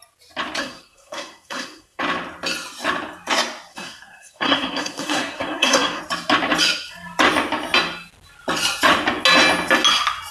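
Metal slotted spoon scraping and stirring sugar into browned water chestnut flour in a metal kadai, in quick repeated scrapes against the pan. The strokes start about half a second in, sparse at first, and become louder and busier about halfway through.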